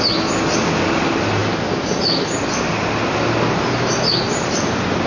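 Bird-like chirps in a short phrase that repeats about every two seconds, over a steady hum of platform noise: the recorded birdsong guide chime played at Japanese railway stations to lead visually impaired passengers to the stairs.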